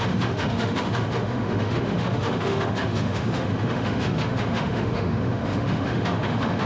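Bakery workroom sound: a steady machine hum under a quick, uneven run of light clicks and taps, several a second, that thins out in the second half.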